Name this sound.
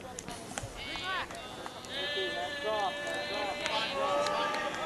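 voices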